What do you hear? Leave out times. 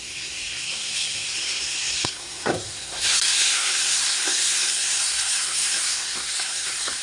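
Food sizzling in hot oil in a black non-stick kadai while a spatula stirs it, with a couple of short clicks from the spatula.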